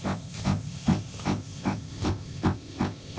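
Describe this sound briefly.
GWR Manor class two-cylinder 4-6-0 steam locomotive pulling away with its train.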